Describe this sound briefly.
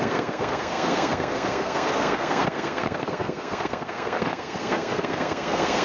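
Rough storm surf breaking and washing up the beach in a steady rush, with wind blowing across the microphone.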